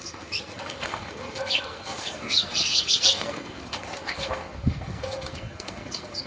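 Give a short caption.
House sparrows chirping faintly: scattered short chirps.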